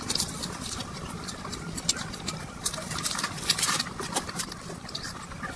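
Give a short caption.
Close-miked eating sounds: wet chewing and lip smacks, with squelching as rice and curry are mixed by hand, heard as many short sharp clicks and smacks.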